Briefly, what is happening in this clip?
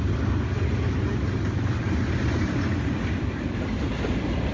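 CN freight train passing: diesel locomotives' steady low engine drone swelling as they come by.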